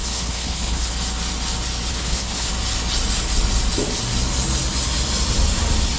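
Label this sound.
cooking sizzle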